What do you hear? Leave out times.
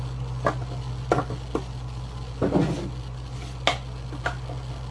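Kitchen utensils and containers being handled on a countertop: about eight short, sharp knocks and clicks at irregular intervals.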